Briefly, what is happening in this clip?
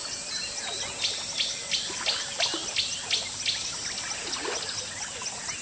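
Jungle river ambience: a steady high insect hiss over flowing water, with scattered falling bird calls.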